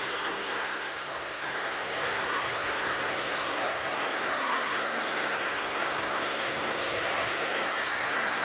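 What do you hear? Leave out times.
A pack of racing karts' two-stroke engines buzzing as they pass, many overlapping engine notes rising and falling as the karts brake and accelerate through the corners.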